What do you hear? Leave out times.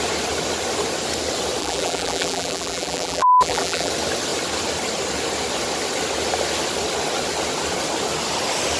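Shallow stream water rushing steadily over the concrete floor of a culvert and spilling in a thin sheet over its concrete lip, a continuous even rushing.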